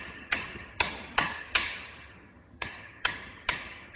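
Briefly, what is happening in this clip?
Sharp, ringing blows driving a felling wedge into the cut of an oak tree, heard from a distance in the woods.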